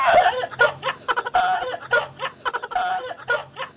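Two young men laughing together in repeated short bursts of giggling.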